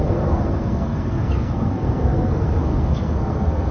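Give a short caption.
Outdoor background noise: a steady low rumble.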